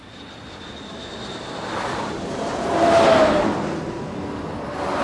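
Jet airliner passing low overhead: the engine noise swells to a peak about two and a half seconds in, with a falling whine, then eases off.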